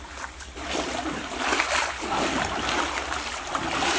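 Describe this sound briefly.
A wooden paddle splashing and churning water in repeated strokes as a small wooden dugout boat is paddled along a stream.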